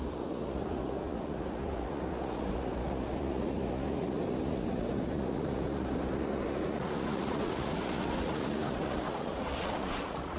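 Ocean surf washing up the shore close by, with wind buffeting the microphone.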